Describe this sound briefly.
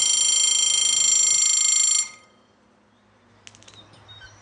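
Level-crossing warning bell ringing loud and steady.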